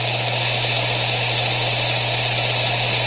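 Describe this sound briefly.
Maxtor MaXLine Plus II 7200 RPM hard drive spinning at speed: a steady, unchanging hum with a hiss above it.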